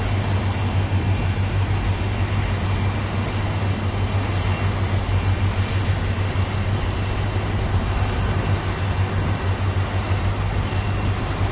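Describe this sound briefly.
Jet airliner engines, a steady broad rush.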